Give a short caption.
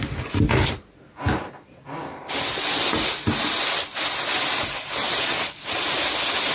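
A few knocks and clatter on the counter.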